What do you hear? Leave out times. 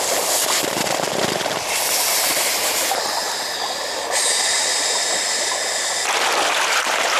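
A steady watery hiss of small waves lapping on a pebble lakeshore, mixed with wind. The texture changes abruptly several times.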